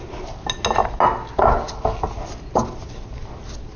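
A glass mixing bowl knocking and clinking as gloved hands press and scrape a ball of pastry dough around it to wipe its sides. A few scattered knocks, the two loudest close together about one and a half seconds in.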